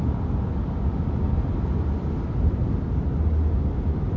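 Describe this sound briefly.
Road noise inside a moving car's cabin: a steady low rumble of engine and tyres.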